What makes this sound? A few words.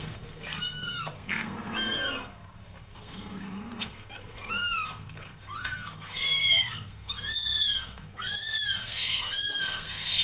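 kitten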